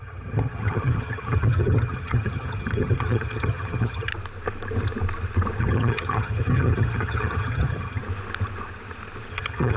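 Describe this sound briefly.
Sea water sloshing and splashing against a sea kayak's hull as it moves through choppy swell, with scattered sharp splashes and a low rumble on the microphone.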